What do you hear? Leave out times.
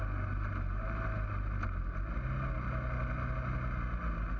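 Suzuki King Quad 400 ATV's single-cylinder four-stroke engine running steadily at riding speed.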